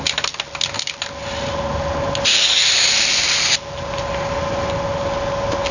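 Aerosol can of rubberized undercoating sprayed in one hissing burst of about a second and a half, cutting off abruptly. A few light clicks and taps come before it.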